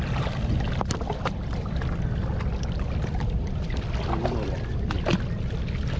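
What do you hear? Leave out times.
Hands splashing and sloshing in shallow river water among stones, in short irregular splashes over a steady low rumble.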